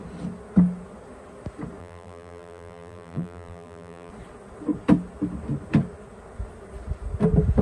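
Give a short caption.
Honeybees buzzing in a steady hum around an opened hive.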